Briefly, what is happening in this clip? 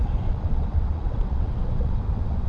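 Steady low rumble of wind buffeting the microphone.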